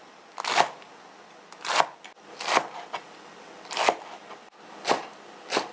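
Chef's knife slicing stacked Chinese kale leaves into strips on a wooden cutting board, the blade striking the board about six times, roughly once a second.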